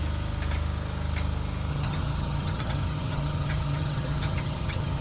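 Railway locomotive engine idling steadily, a low hum that swells and fades slightly in a slow regular pulse, with scattered light ticks over it.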